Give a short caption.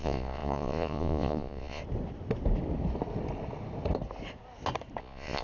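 Stunt scooter's hard wheels rolling over concrete and onto ramps: a steady low rumble, broken by several sharp clacks and knocks.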